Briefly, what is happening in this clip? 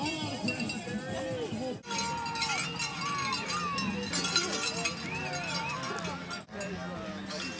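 Cyclocross spectators ringing cowbells and shouting encouragement as riders pass.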